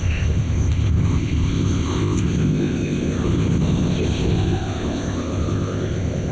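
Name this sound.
lawn roller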